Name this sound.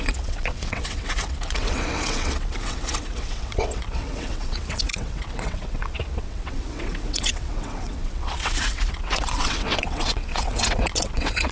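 chewing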